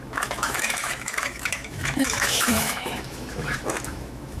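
Small hard plastic pieces clicking and clattering as Mini Brands capsule halves and miniature toy products are handled on a table, with a crinkling rustle of wrapping about two seconds in.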